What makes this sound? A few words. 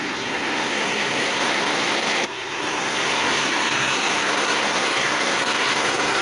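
running water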